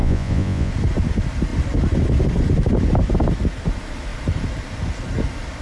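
Rumbling road and wind noise inside a moving car's cabin, a steady low rush that fluctuates and eases a little about three and a half seconds in.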